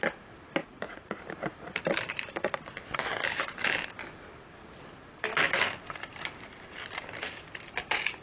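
Small metal-and-plastic keychain being handled: scattered clicks and light rattles of a ball chain and plastic charm, with crinkling of thin plastic packaging. A single sharp click a quarter second in is the loudest sound.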